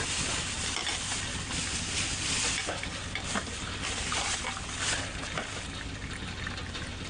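Metal spoons clicking and scraping against food containers, with plastic bags rustling, as a group eats. Underneath runs a steady low hum and hiss.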